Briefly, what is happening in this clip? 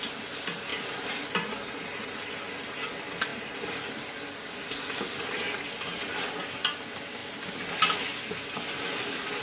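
Mutton pieces browning and sizzling in a large aluminium pot, stirred with a wooden spoon.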